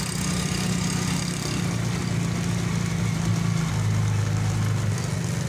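Motor rickshaw engine running, heard from inside its passenger cabin while riding: a steady low drone whose note drops a little about three and a half seconds in.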